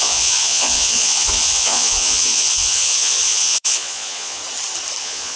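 Sliced small onions and green chillies sizzling in oil in a nonstick frying pan, stirred with a wooden spatula in strokes about every half second. The sound cuts out sharply about three and a half seconds in, and the sizzle goes on more quietly after it.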